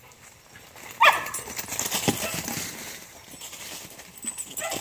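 A dog gives one sharp bark about a second in, followed by a few scattered knocks and a faint short whine near the end.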